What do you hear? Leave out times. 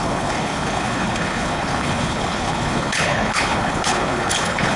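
Sharp clicks and slaps of an M14 rifle being handled in a drill-style rifle inspection.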